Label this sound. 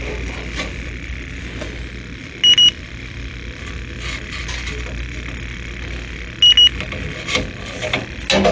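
leak detector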